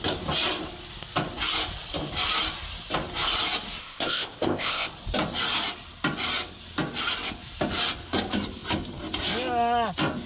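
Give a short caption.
A utensil scraping and stirring through a pan of sizzling chorizo, potatoes and eggs, in quick repeated strokes, with the stirring pausing now and then.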